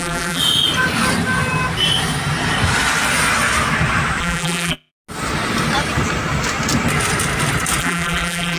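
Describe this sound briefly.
Steady road and engine noise heard inside a car cabin while driving on a highway.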